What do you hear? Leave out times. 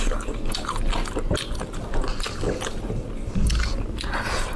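A person biting and chewing sour-and-spicy chicken feet, with irregular wet crunches and mouth clicks.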